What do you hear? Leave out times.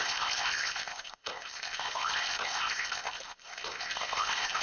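Water trickling and splashing from the open end of a hose onto a wet concrete floor.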